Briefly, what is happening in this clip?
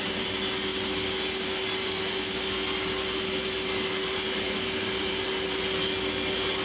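Makita 15-amp 7-inch angle grinder grinding a concrete floor, with a Craftsman shop vacuum running alongside to pull up the dust: a steady, loud whine over a rushing noise.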